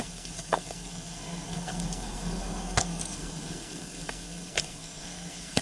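Scattered small clicks and taps, about six of them, as fingers handle and press on wet test samples bonded to stainless plate, over a faint steady hum.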